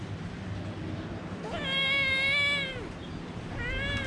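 Sphynx cat meowing: one long drawn-out meow a little under two seconds in, and a second meow starting near the end.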